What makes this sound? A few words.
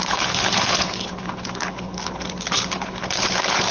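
plastic bag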